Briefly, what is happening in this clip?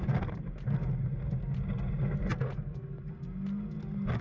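Car engine running steadily, heard from inside the cabin, with repeated sharp knocks and rattles as the car bounces over rough ground.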